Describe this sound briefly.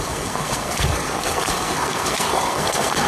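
A small mountain creek running over rocks, growing louder as it comes closer.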